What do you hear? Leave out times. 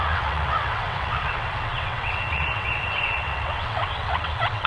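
Wild turkey tom gobbling.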